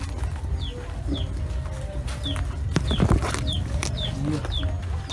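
Chickens clucking around the coop, with a short high peep falling in pitch repeated about every half second. A few sharp knocks land in the middle, the loudest a little after three seconds in.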